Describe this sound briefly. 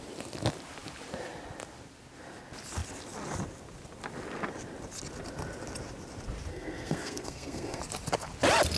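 Nylon tarp fabric rustling and crinkling in irregular bursts as it is unfolded and pitched, with footsteps and scattered small knocks.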